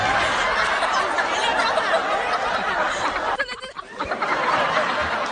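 Many people laughing and chuckling at once, a continuous mass of laughter that drops away briefly about three seconds in.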